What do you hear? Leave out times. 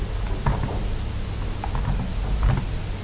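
Computer keyboard being typed on.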